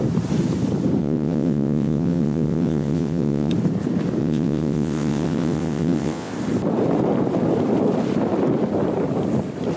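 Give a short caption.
Strong wind buffeting the microphone over choppy lake waves splashing against sand-filled wire-mesh flood barriers.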